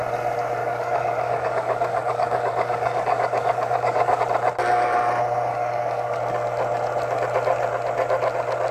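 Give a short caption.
Cuisinart CCJ-500 electric citrus juicer running, its motor-driven reamer spinning under an orange half pressed down by hand.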